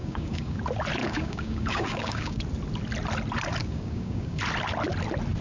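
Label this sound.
water splashing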